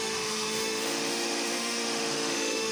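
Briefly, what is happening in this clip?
Mini 12-volt tyre-inflator compressor switched on and running steadily, driving an airbrush, its motor pitch wavering slightly as the airbrush draws air. For spraying varnish its airflow is too weak.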